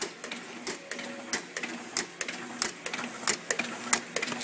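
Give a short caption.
Automatic labeling machine running, labeling nested stacks of plastic pots.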